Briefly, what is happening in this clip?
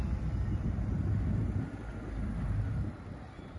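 Heavy diesel engine of earthmoving machinery running steadily.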